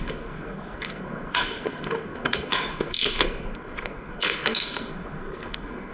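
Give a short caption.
Hand socket ratchet clicking in short bursts with pauses between, as the transmission pump bolts are run down one after another.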